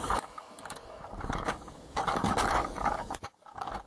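Plastic Lego pieces of a camper van model clicking and rattling as they are handled close to the microphone. The clicks are scattered, with a denser stretch of clatter about two seconds in.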